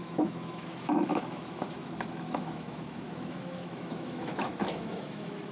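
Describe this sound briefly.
Menzi Muck A91 walking excavator's engine running with a hydraulic whine that shifts in pitch as the boom and legs move while it climbs down off a truck.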